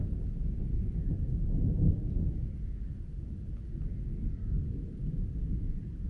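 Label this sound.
thunder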